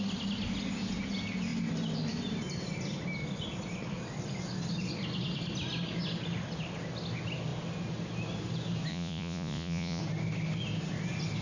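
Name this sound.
bird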